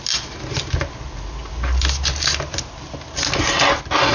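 Sheet of kami origami paper crinkling and rustling as it is unfolded and folded and creased by hand, in short crisp crackles that bunch up about two seconds in and again past three seconds.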